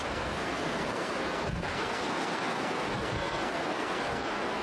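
Steady rushing of wind buffeting the microphone over the sound of surf, with an irregular low rumble.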